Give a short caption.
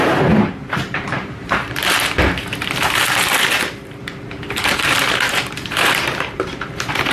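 Frozen crinkle-cut fries being shaken out of a plastic bag onto a metal baking tray: the bag crinkling and the frozen pieces clattering onto the tray.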